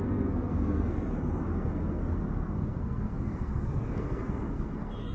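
Steady rumble of a motorcycle engine and road noise while riding in traffic. A vehicle horn starts to sound right at the end.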